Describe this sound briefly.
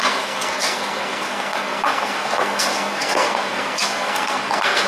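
Clear plastic food tubs handled on a tabletop: lids pressed and snapped on, tubs set down and shifted, giving irregular sharp clicks and knocks over a faint steady hum.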